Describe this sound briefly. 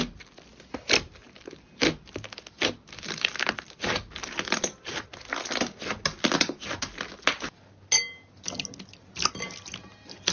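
Hands squeezing, poking and stretching slime: sticky pops, clicks and crackles in quick runs. Several kinds of slime follow one another, from a thick butter slime to a clear glossy slime and a soft clay-topped slime.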